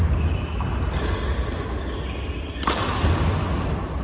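Badminton rally: racket strikes on the shuttlecock, the sharpest about two and a half seconds in, and shoes squeaking on the court mat, over a steady low hum.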